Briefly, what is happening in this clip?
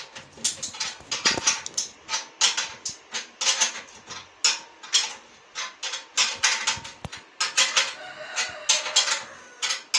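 Steel spanner clicking and scraping against a nut and the metal leg of an industrial sewing machine stand as a bolt is tightened by hand.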